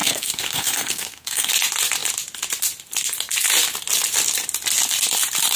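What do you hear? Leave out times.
Foil wrapper of a Panini Donruss Optic retail card pack crinkling and tearing as fingers work it open, a dense run of small crackles, the pack torn open raggedly.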